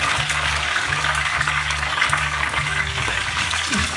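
Battered zucchini flowers deep-frying in hot oil: a steady sizzle while a slotted skimmer and tongs work in the pan to lift them out.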